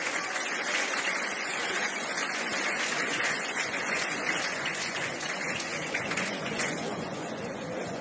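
Crowd applauding, a dense steady clatter of many hands that eases a little near the end.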